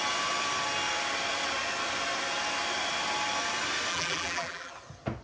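Electric hand mixer running steadily, its beaters churning a thick cottage cheese and milk mixture in a bowl; it winds down and stops about four and a half seconds in, followed by a couple of light knocks.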